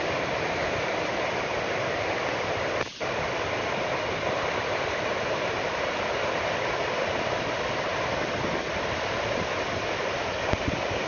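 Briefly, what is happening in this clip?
Ocean surf: small waves breaking and washing up a rocky sand beach, heard as a steady rushing hiss.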